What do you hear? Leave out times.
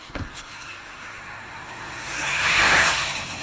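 A minivan's engine running at the roadside.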